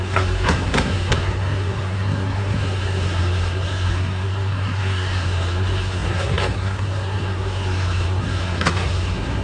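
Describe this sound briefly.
Compact crawler excavator's diesel engine running steadily as it digs and lifts wet mud. Several sharp knocks from the machine are heard over it.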